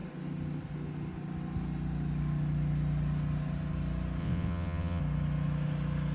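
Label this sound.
car engine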